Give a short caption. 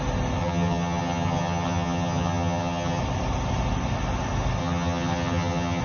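Volvo FMX 450 dump truck's 13-litre six-cylinder diesel idling steadily while the tipper body lowers.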